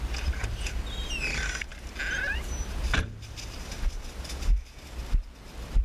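A door creaking open with a few short squeaks from its hinge, followed from about halfway by wind buffeting the microphone in several loud gusts.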